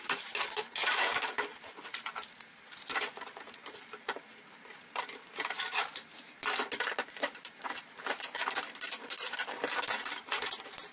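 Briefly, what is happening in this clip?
Irregular clicks, taps and scrapes of screwdrivers and small metal parts on a laptop's metal chassis as it is unscrewed and taken apart, with parts knocking on a wooden bench.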